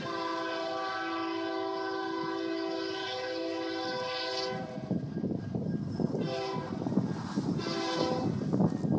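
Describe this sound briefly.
Union Pacific diesel locomotive's air horn playing a chord of several tones in a long string of blasts.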